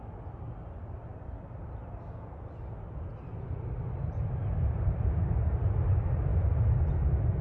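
Aircraft engine rumble, growing louder from about three and a half seconds in and then holding steady.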